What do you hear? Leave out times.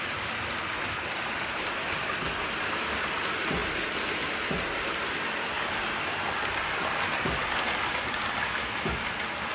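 OO gauge model trains running on the layout's track: a steady rushing noise of metal wheels rolling on the rails, with occasional faint clicks.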